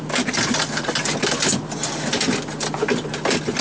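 Irregular plastic clicks, taps and rattles of a Uconnect 8.4-inch screen unit and its wiring harnesses being handled and pushed into the dashboard opening, with a sharper click near the end.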